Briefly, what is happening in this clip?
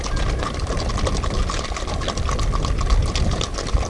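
Hooves of a group of Icelandic horses clattering and splashing on a wet gravel track, a dense rapid patter, with wind buffeting the microphone in low gusts.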